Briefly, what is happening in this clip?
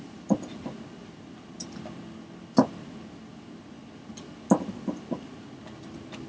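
Computer mouse clicks.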